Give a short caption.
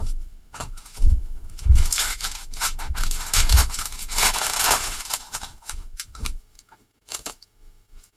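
Clear plastic shrink-wrap on a trading card box being torn and crumpled by hands, a crackly crinkling that comes in three spells with a few soft knocks.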